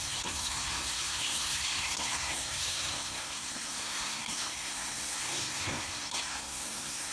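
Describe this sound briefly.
Raw chicken pieces sizzling in hot oil with onions in a wok, a steady frying hiss. They are stirred.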